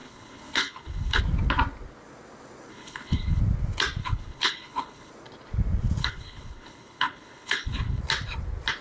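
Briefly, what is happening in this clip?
Kitchen knife dicing strawberries on a plastic cutting board.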